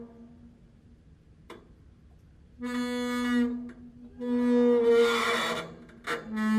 On the 't Steen pontoon, terrible gnashing of the pillars, while rising tide on the Schelde river.